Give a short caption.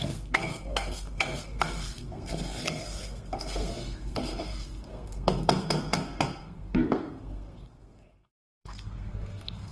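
Wooden spoon stirring and scraping raw rice grains in hot oil in a pot, with a light sizzle.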